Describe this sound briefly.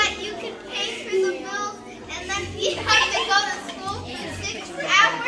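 A group of children chattering all at once, many overlapping voices with no clear words.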